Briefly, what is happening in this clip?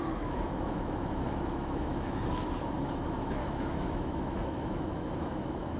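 Passenger train running as it pulls out of a station, heard from inside the carriage: a steady rumble of wheels and running gear, with a few sharp clicks from the wheels.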